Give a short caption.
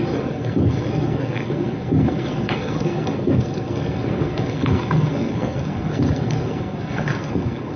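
Wooden spatula stirring orzo pasta into thick yogurt in a glass bowl.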